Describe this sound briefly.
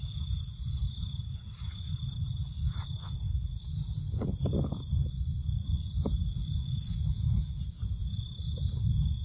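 Outdoor tree-canopy ambience: a constant low rumble of wind on the microphone and a steady high-pitched drone, with a few faint rustles and snaps of branches as monkeys climb.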